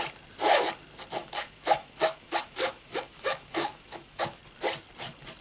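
Cloth rubbing a rubber stamp mounted on a clear acrylic block to clean the ink off: a quick run of short back-and-forth wiping strokes, about three a second, stopping shortly before the end.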